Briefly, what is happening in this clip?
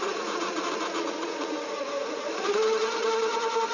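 Handheld drill running under load, drilling out a spot weld on a car's steel fender flange.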